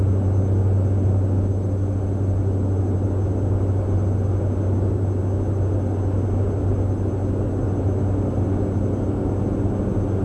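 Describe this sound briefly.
Cabin drone of a Diamond DA42 NG's twin turbo-diesel engines and propellers in flight: a steady low hum with a muffled rumble and nothing bright above it.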